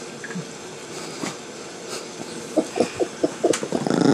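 Chihuahua growling about four seconds in, a wavering warning growl as it guards a snack bag from another dog. Before that it is mostly quiet, with a few light clicks.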